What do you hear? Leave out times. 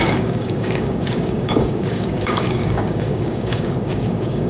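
Metal fork stirring and scraping through a stiff mashed-potato, egg and cheese mixture in a glass bowl.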